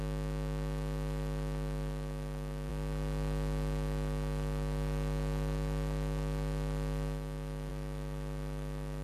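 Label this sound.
electrical hum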